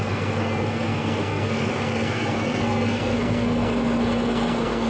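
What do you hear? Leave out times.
Hydraulic excavator's diesel engine running steadily with a constant hum.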